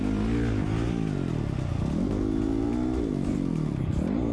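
Dirt bike engine revving hard, its pitch falling and climbing again several times as the rider rolls off and back on the throttle.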